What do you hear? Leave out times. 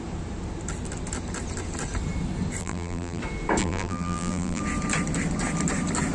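A steady low engine rumble.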